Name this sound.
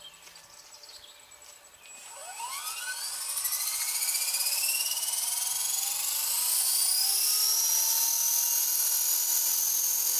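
RC helicopter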